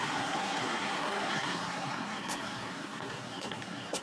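Large vehicle's engine idling steadily, with a few sharp clicks in the second half.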